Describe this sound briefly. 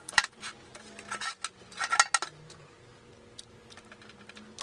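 An empty tin paint can and the parts being fitted into it are handled: metal clinks, knocks and rattles in several spells, some with brief ringing from the can, between scattered single clicks.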